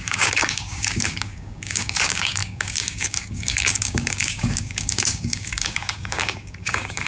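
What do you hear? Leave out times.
Thin clear plastic wrapper crinkling and tearing as it is peeled off a stick of plasticine, a dense run of sharp crackles.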